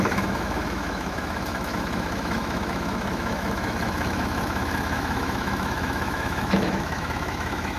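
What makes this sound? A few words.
tractor engine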